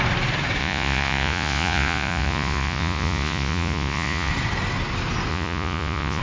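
Steady background street traffic noise, a continuous rumble and hiss with no distinct events.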